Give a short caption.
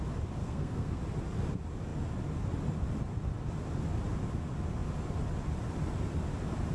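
Wind buffeting the microphone of a rider on a moving Gilera Fuoco three-wheeled scooter, over the scooter's engine and road noise: a loud, steady rushing rumble.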